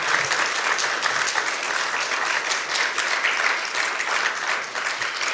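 Audience applauding steadily in a hall, a dense patter of many hands clapping.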